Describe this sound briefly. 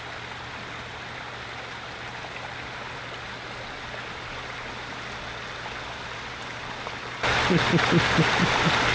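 Backyard pond waterfall: a steady, even rush of running water.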